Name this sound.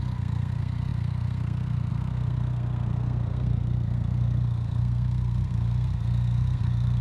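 motorcycle engine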